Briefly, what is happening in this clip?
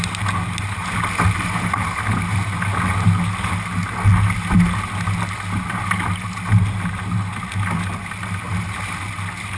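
Wind buffeting the microphone and water rushing and splashing against the hull of a Lightning sailboat sailing upwind through chop, with a steady low rumble and irregular sharp thumps.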